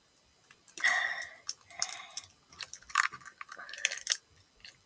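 A child eating a piece of candy: irregular chewing and biting noises close to the microphone, starting about a second in and stopping after about four seconds.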